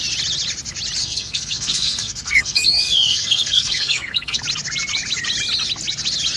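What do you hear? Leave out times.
Several songbirds singing and chirping at once, a dense overlapping run of quick whistled chirps and slurred notes.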